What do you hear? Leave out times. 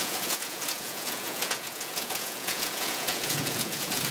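Hail and heavy rain pelting a tin roof and pavement: a dense, steady hiss peppered with many small sharp hits.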